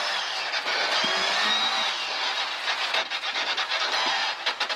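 Volvo 740 rally car's engine and road noise heard from inside the stripped cabin as the car slows for a tight left hairpin, with sharp clicks about three seconds in and a quick run of them near the end.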